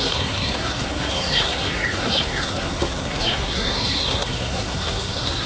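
A low, steady hiss with faint, short, falling chirps scattered through it.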